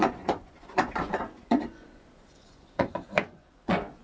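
A threaded filler cap is unscrewed from a socket in a boat's deck with a run of clicks, knocks and scraping. It is then set down on the deck with a few sharper knocks about three seconds in, opening the filler so water can be poured into the diesel engine's cooling circuit.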